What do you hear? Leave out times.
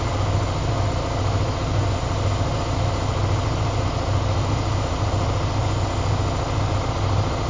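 Air compressor running with a steady, even drone and a strong low hum.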